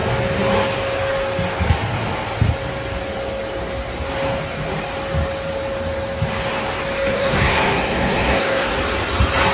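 A motor running steadily: an even rushing hiss with one constant hum, with a few soft thumps that fit footsteps on a hardwood floor.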